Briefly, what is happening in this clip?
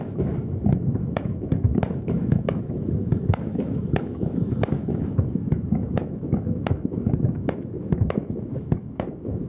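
Aerial firework shells bursting in quick succession.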